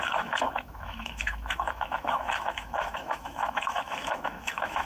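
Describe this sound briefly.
Close-miked eating: wet chewing and lip-smacking of a mouthful of curry, chicken and rice, a rapid, irregular run of sticky clicks.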